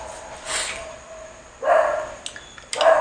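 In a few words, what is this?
dog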